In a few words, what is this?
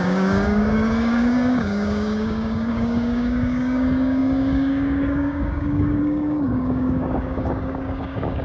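motorcycle engine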